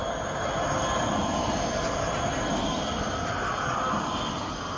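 Škoda 14T low-floor tram passing close by on a curved track: the wheels rumble and a high steady squeal rides over them. It swells as the tram goes past, then cuts off suddenly near the end.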